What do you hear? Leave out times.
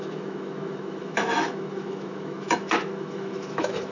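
Scattered knocks and short scrapes of kitchen handling on a cutting board.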